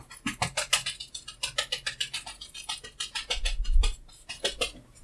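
A one-inch brush loaded with dark oil paint is tapped over and over against wet canvas, stamping in bushes. The taps are quick and dry, several a second, and they stop shortly before the end. A low thump comes about three and a half seconds in.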